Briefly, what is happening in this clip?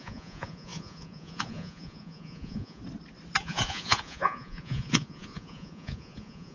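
Scattered small clicks and knocks as a hand-held hot stapler's heated prongs set metal staples into a cracked plastic boat windshield. Under them runs a faint, steady, high-pitched pulsing tone.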